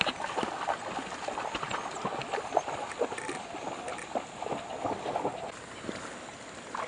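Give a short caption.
African wild dogs moving about in shallow river water: faint splashing and pattering of paws, with scattered short, high chirping calls.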